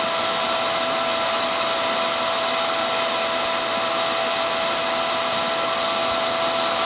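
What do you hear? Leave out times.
Steady whirring drone with a high whine and a fixed mid-pitched hum, the background noise of a 1970 home audio recording.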